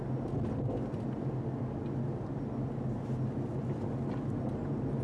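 Cabin noise of a 2018 Honda Civic Hatchback Sport on the move: a steady engine hum and road noise from the tyres. There is a faint knock about a second in.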